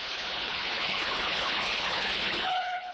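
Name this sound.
hiss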